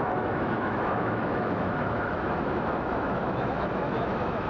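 ANA Boeing 777-300ER climbing out just after takeoff, its two GE90-115B turbofan engines at takeoff power in a loud, steady jet roar with a faint whine in it.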